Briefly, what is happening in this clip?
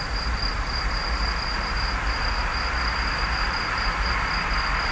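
An insect trilling steadily at a high pitch, in fast even pulses, over a low rumble.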